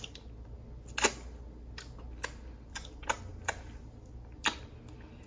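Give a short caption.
A few soft mouth clicks and smacks.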